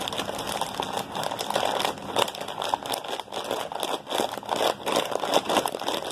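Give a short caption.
A plastic snack bag with a shiny foil lining is crinkled and crumpled by hand close to the microphone, a dense run of crackles.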